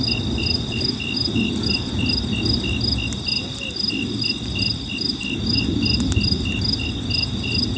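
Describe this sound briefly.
Night insects chirping in a steady, even pulse, over a continuous high trill. Faint crackles come now and then from a wood campfire.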